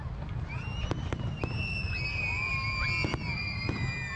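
Fireworks display: aerial shells bursting with sharp bangs about once a second, some close together, over several long high whistling tones that slowly fall in pitch.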